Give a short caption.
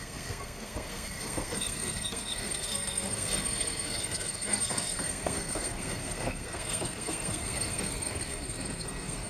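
Narrow-gauge steam locomotive No. 190 'Lyd' pulling a train away.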